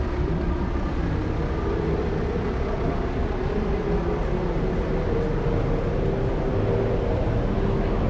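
A vehicle running: a steady low rumble with a held hum over it.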